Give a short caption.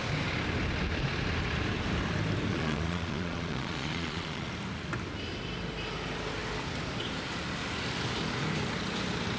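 Ride in a small motor vehicle through night-time street traffic.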